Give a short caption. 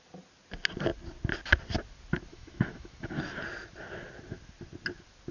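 Handling noise.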